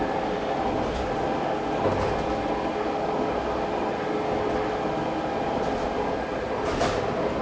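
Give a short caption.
Alstom Citadis 302 light-rail tram running, heard inside the passenger car.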